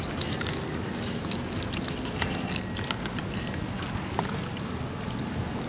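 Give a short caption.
Scattered small clicks and taps of cooked giant African snail shells being handled in the fingers.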